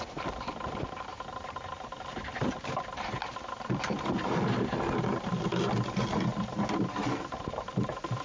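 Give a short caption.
Sheep jostling in a stable.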